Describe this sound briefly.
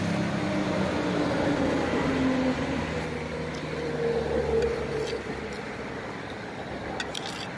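A motor vehicle engine passing by.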